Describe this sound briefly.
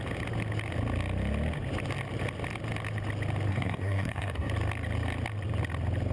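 Engine of a small off-road vehicle running steadily while riding a dirt road, its note shifting slightly a couple of times, over continuous road and wind noise.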